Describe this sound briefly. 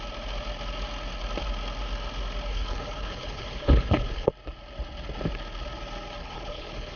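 Mini bike's small engine running steadily under a rider.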